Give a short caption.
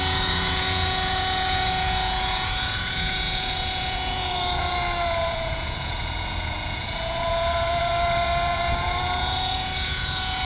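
Electric 450-size RC helicopter (EXI 450 Pro, an Align T-Rex 450 Pro clone) in flight: a steady high whine from its brushless motor and drive gears over the hum of the spinning rotor.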